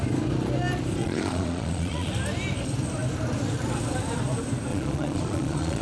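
Busy market-street background: a steady low engine rumble with scattered voices of people talking nearby.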